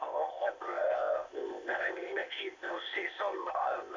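A person speaking continuously over a narrow, telephone-like line that sounds thin, with no high end.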